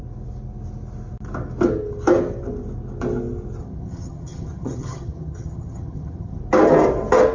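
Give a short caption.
Metal clanking and clattering as a mower's sheet-metal fender and its bolts are taken off: a handful of separate knocks with a short ringing.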